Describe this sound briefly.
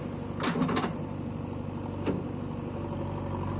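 Diesel engine of a JCB 3DX backhoe loader running steadily while the backhoe arm digs. A few sharp knocks are scattered through it.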